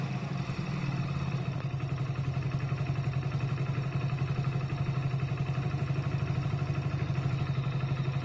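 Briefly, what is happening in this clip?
A Hero Splendor Plus BS6's single-cylinder engine idles fast.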